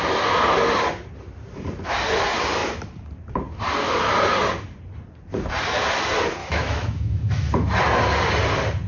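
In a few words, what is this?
scraping tool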